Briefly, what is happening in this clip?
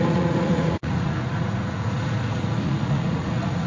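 Tractor engines and a trailed JF1050 forage harvester running steadily, with a steady whine over the engine note.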